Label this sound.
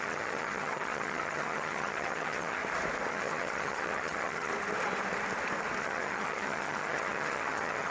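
audience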